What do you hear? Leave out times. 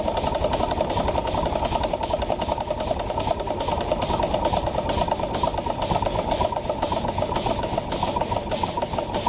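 Live-steam scale Pacific locomotive running, with rumble from its wheels on the track.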